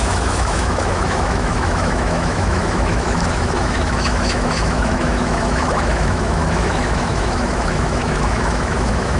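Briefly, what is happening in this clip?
Shallow stream running over a rocky bed, a steady rush of flowing water, over a low continuous hum.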